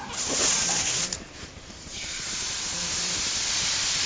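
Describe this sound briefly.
A steady hiss.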